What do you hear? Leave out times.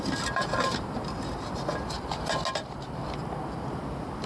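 Small metal camping pot and its lid being handled on a stove.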